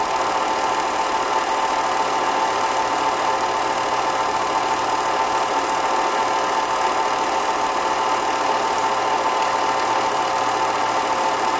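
Film projector running with a steady mechanical whir and a constant hum that holds unchanged through every picture cut.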